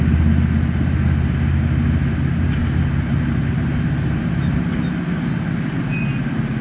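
A steady low engine drone, easing off for a moment near the end, with a few short high bird chirps about five seconds in.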